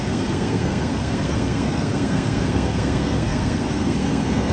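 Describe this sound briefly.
Steady, deep machinery noise filling a Tetra Pak carton filling hall, unbroken and without any beat.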